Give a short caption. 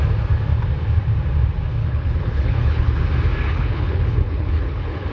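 Airbus A380-861's four Engine Alliance GP7270 turbofans at takeoff thrust during the takeoff roll: a loud, steady roar with a deep rumble underneath.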